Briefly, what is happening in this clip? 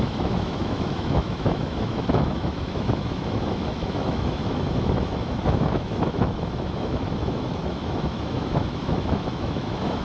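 Wind buffeting the microphone while riding an Aprilia RS4 125, a four-stroke single-cylinder 125cc sports bike, at about 25 mph, with the bike's engine and road noise running underneath.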